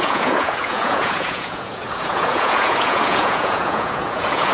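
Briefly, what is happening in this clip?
Surf washing on a shallow beach with wind on the microphone.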